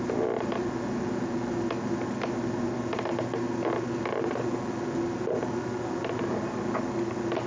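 Handheld camcorder handling noise: irregular clicks, soft knocks and a creak, the sharpest about five seconds in, over a steady low hum.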